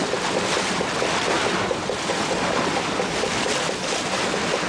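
Water rushing past the hull of a moving boat, with wind buffeting the microphone and a low steady hum underneath.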